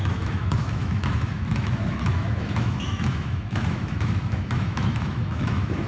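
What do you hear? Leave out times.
Basketballs dribbling and bouncing on a hardwood gym floor, a quick run of bounces throughout, over a steady low hum.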